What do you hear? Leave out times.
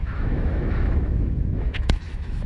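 Airflow buffeting an action camera's microphone in paraglider flight: a loud, steady low rumble.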